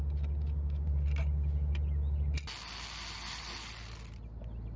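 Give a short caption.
Hand tools working on a scooter's rear sprocket bolts: sharp metal clicks and ratcheting.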